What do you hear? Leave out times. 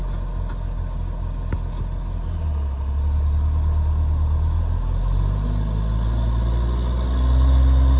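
Jeep engine running at low revs on an off-road trail.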